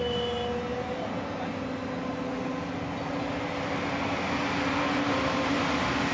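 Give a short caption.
JCB tracked excavator's diesel engine running steadily as it digs and swings, with a steady whine that changes pitch a few times.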